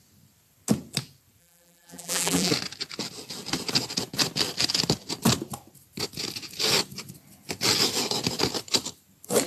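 Loud, irregular scratching and rustling close to the microphone, in bursts with short gaps.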